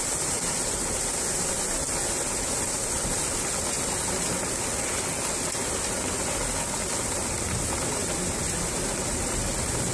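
Rain falling steadily on a paved car park, a constant even hiss. A single sharp click comes about five and a half seconds in.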